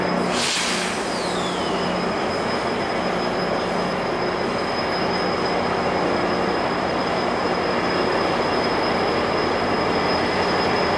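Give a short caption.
Slow-moving GO Transit bilevel commuter train running through the switches and curves into the station, its wheels squealing with a steady high screech over a low rumble.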